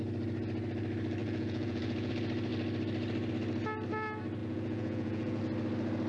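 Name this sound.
train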